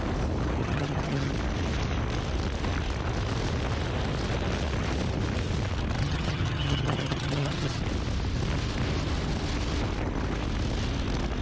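Motorcycle riding at highway speed: heavy wind buffeting on the microphone over a steady engine rumble.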